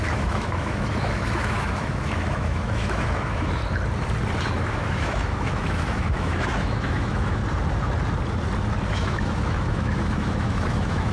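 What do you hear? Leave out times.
Restored Albin 021 marine engine running steadily under way in a small clinker launch, on test after installation, with wind on the microphone.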